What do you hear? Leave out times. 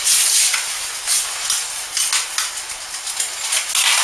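Scattered knocks and clicks of things being handled.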